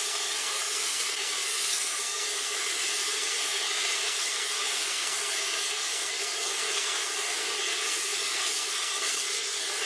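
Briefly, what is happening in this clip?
Steady hiss of steam escaping from a stationary steam locomotive, No. 20, with a faint steady tone in it and no exhaust beats or strokes.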